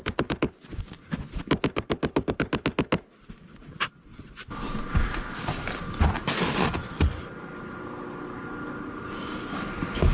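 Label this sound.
mallet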